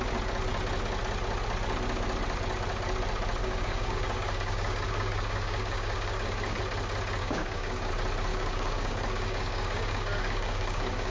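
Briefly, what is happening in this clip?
Tractor engine running steadily while the front-end loader tips sawdust out of its raised bucket, with a handful of sharp knocks along the way.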